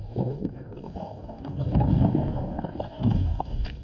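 Pool water heard with the microphone held underwater: a muffled low rumble with swelling gurgles and sloshes from swimmers moving nearby. Near the end come a few sharp splashes as the microphone breaks the surface.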